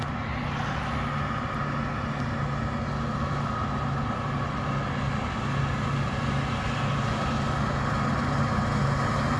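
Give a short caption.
New Holland CR10.90 combine harvester running at work with its MacDon FlexDraper header, a steady heavy engine hum with machinery noise growing steadily louder as it approaches.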